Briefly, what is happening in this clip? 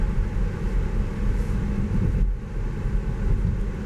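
Steady low tyre and road rumble heard inside the cabin of a 2021 Tesla Model 3 electric car driving along a street.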